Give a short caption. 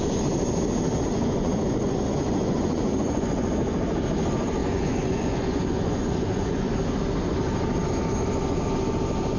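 Helicopter running loudly and steadily, with a thin whine over the rotor and engine noise.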